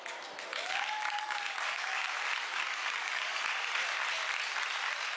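Audience applauding, swelling about a second in and holding steady.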